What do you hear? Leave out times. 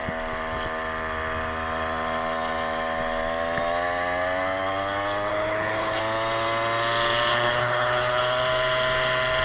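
52cc big-bore two-stroke scooter engine under way.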